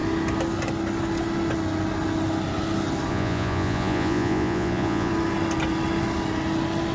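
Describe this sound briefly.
New Holland TM 190 tractor's six-cylinder diesel engine running steadily under heavy load, pulling a subsoiler through dry ground.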